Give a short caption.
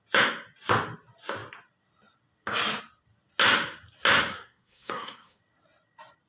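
Kitchen knife slicing peeled garlic cloves on a plastic chopping board. There are about a dozen separate cuts, each ending in a knock of the blade on the board, at an uneven pace.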